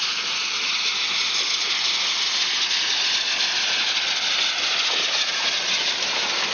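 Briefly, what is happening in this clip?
Metre-gauge Mallet steam locomotive and its carriages rolling slowly past, with steam hissing and the wheels clicking over the rail joints.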